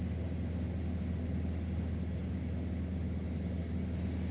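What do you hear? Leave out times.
Cessna 150's four-cylinder Continental O-200 engine and propeller droning steadily in flight, with rushing air noise, heard inside the cabin.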